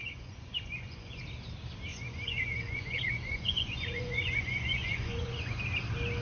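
Several small songbirds chirping and twittering in quick short trills, over a steady low background rumble.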